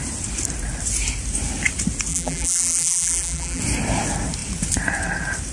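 Dry grass rustling as small saffron milk caps are worked out of the ground with a knife. One brief rustle about half a second long comes near the middle, with a few faint clicks around it.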